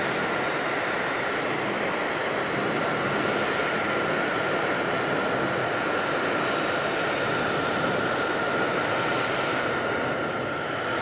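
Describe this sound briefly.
Boeing 767-300ER jet engines running at taxi idle with a steady roar and a strong low hum.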